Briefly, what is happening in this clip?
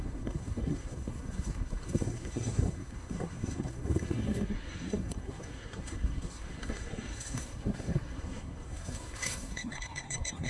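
A handheld metal-detecting pinpointer is worked through loose soil, with irregular scraping and crackling and a low rumble.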